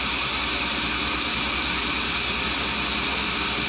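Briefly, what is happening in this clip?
1942 Cincinnati tool and cutter grinder running, its motor and cup grinding wheel spinning at speed: a steady high hiss over a low, rapidly fluttering hum.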